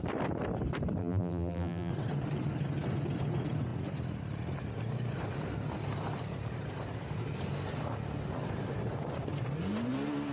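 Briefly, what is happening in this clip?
Motorcycle engines running on a rough off-road climb.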